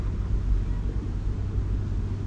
Vilnius, Lithuania, moving ice at Zverynas Bridge
Moving ice on river. Recorded with omni mics